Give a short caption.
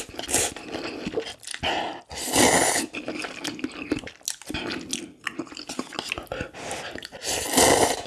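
Close-miked eating of spicy instant ramen noodles: continuous chewing and slurping, with several louder slurps spread through.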